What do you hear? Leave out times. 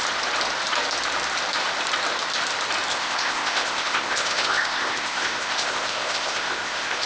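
Steady rain falling: an even hiss with many sharp drop ticks scattered through it.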